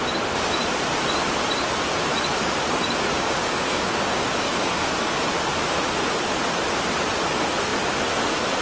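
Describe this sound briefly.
Steady rush of a mountain stream's waterfall, water pouring over rocks.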